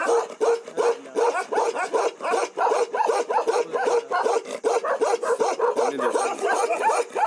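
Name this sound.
dog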